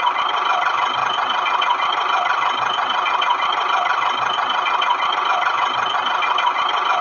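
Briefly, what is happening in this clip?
Small electric motor of a homemade toy tractor running steadily with a whine as the tractor drives along.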